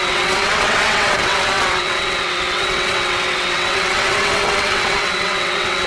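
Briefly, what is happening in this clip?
SK450 quadcopter's electric motors and propellers in flight: a steady whine at several pitches that drift up and down slightly together as the throttle changes. It is heard through the FPV video downlink's audio, with a steady low buzz underneath.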